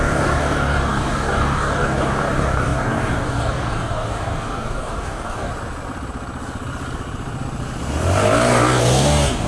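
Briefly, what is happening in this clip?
KTM Freeride 350 single-cylinder four-stroke dirt bike engine running under way.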